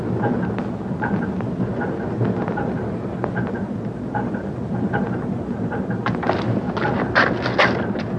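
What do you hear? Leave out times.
Steady background noise with faint scattered ticks and shuffling.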